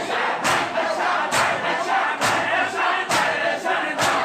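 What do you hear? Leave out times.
Men performing matam, striking their bare chests with open hands in unison.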